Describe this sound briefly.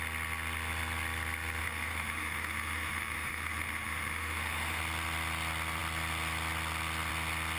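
Paramotor engine and propeller running steadily in powered flight, a loud, even drone.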